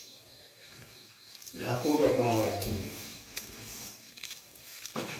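Conversation in a language other than English in a small room: a voice speaks for about a second and a half about one and a half seconds in, and another begins near the end, with a few faint clicks in the quiet stretch before.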